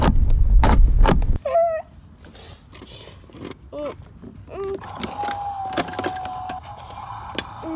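Clicks and clatter of a plastic toy garbage truck and its mini bins being handled, over a low rumble that cuts off abruptly about one and a half seconds in. After that come quieter clicks, a few short pitched sounds and a steady tone held for over a second near the middle.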